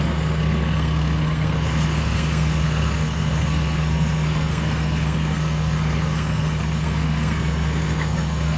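Tymco 600 regenerative street sweeper running steadily, its engine and blower making a strong, even low hum with a broad rushing noise over it, while the gutter broom spins on gravel.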